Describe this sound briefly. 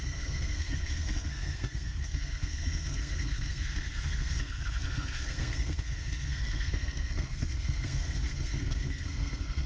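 Electric motor and gears of a 1:18 four-wheel-drive RC car driving over grass, heard from a camera on the car: a whine that wavers up and down with the throttle over a heavy low rumble.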